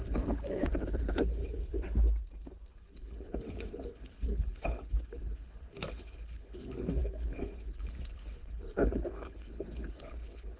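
Muffled underwater sound picked up by a submerged camera: an uneven low rumble of moving water with scattered sharp clicks and knocks.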